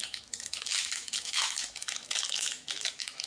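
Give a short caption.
Foil wrapper of a Magic: The Gathering Commander Legends collector booster pack crinkling in the hands as it is opened, with a rapid, irregular run of crackles.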